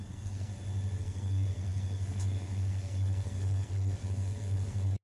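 Diesel-electric freight locomotives passing close by, their engines giving a steady low drone that builds slightly over the first couple of seconds. The sound cuts off abruptly about five seconds in.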